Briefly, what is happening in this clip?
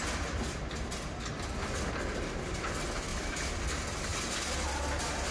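Wire supermarket trolley pushed steadily across a stone tile floor: a continuous rolling rumble from its small rubber-tyred casters, with the wire basket and frame rattling in frequent small clatters.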